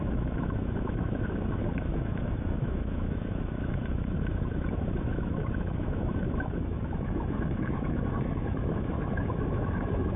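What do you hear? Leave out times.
Steady underwater noise picked up by a camera sealed in its housing.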